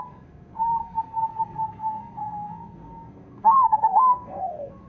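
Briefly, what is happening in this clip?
Crossbred zebra dove (perkutut) cooing.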